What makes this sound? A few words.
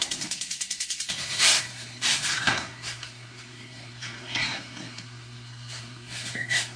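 gas stove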